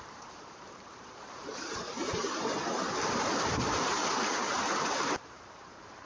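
Seawater washing in over the rocky shoreline: a wave builds from about one and a half seconds in and is loudest near the middle. It cuts off abruptly shortly before the end.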